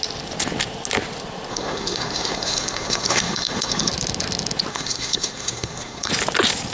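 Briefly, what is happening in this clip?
Scattered small clicks and taps of plastic and metal as cable cores are screwed into the terminal block of a Lutron lighting controller and its plastic housing is handled, a few of them sharper than the rest, over soft rustling.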